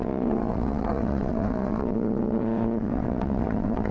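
Motorcycle engine running as the bike rides along, its pitch falling in the first second as it slows and then holding nearly steady, with a steady low wind rumble on the microphone.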